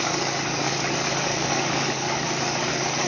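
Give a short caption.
Small single-cylinder petrol engine running at a steady speed, driving a portable huller that is stripping the husks from dry coffee cherries.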